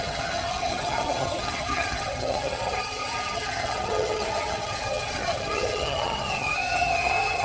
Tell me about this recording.
15.06.2008, 23:45, Turkey has won 3:2 over the Czechs, fans celebrating in the streets at night